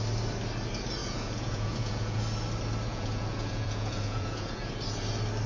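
Caterpillar Challenger MT875 rubber-tracked tractor's diesel engine running steadily under way, heard from inside the cab as a constant low drone with a broad rushing noise over it.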